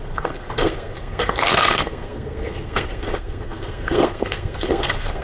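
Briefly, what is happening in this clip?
A person chewing a mouthful of rice mixed with raw mango dal and raw mango pickle.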